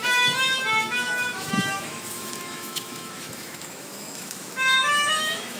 liptovsky mikulas - hypernovaharmonica
hypernova, harmonica, liptovsky mikulas, supermarket, parking
27 August 2010, ~11:00